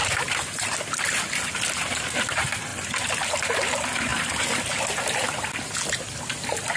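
Shallow water trickling and splashing in small irregular bursts over mud, with many scattered sharp clicks, as someone wades through it.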